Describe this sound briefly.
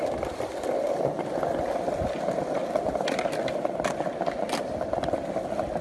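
Skateboard wheels rolling over stone paving tiles, a steady rough rumble.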